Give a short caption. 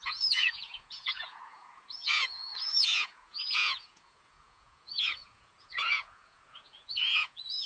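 Raptor nestlings in the nest giving food-begging calls while an adult feeds them.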